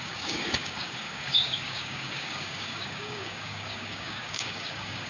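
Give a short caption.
Scissors snipping okra pods from the plant: quiet handling and a few soft clicks.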